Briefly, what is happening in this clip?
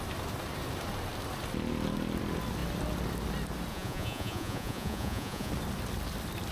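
Heavy rain falling steadily, an even hiss of downpour.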